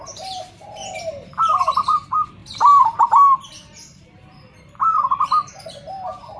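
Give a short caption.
Zebra dove (perkutut) cooing.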